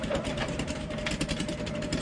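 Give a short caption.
Portable concrete mixer's engine running steadily with a rapid, even clatter as its drum turns.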